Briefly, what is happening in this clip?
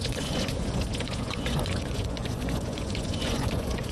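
Water-jet printer spraying a jet of water onto the ground.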